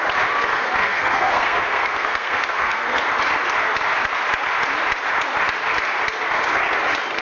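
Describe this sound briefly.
Theatre audience applauding: many hands clapping in a dense, steady wash.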